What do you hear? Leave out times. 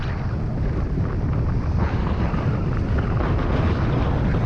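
Wind buffeting the microphone while riding an electric bicycle at speed.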